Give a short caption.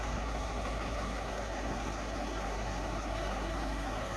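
El Nasr 60 tractor's diesel engine running steadily under load as it pulls a tine cultivator through tilled soil.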